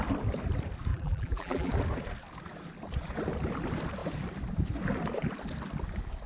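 Wind buffeting the microphone of a camera mounted low on an inflatable stand-up paddleboard, with paddle strokes splashing in the water every second or two.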